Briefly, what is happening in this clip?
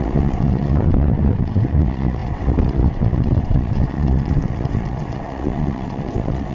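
Wind buffeting the microphone over the low rumble of a homemade electric go-kart rolling along asphalt on its hoverboard hub-motor wheels.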